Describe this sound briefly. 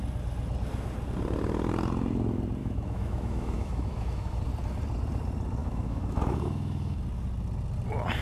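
Harley-Davidson Road Glide's V-twin engine running steadily at low speed as the motorcycle rolls slowly, with a few brief knocks or clicks over it.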